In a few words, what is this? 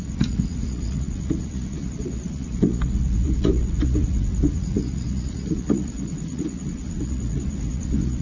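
handling knocks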